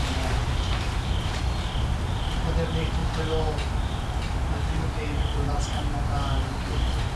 room window, Gojo Guest House Annex, Kyoto - quiet evening
wooden walls atmosphere, italian neighbors, bicyclist outside, night crickets, passers by